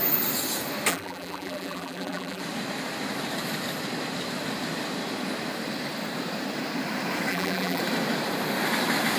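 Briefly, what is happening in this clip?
Freight train cars rolling past steadily, wheels on the rails making a continuous rumble.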